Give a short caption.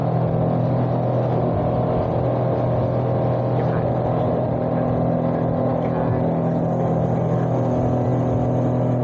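Speedboat engine running steadily at cruising speed, a constant drone.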